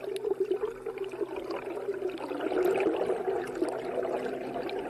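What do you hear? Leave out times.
Thrustme Kicker 1000-watt electric outboard heard underwater: a steady motor whine of a few held tones.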